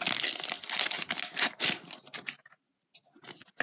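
Paper stickers being picked up and flicked through by hand: a quick run of crisp rustles and clicks for about two and a half seconds, then a pause and a few light clicks near the end.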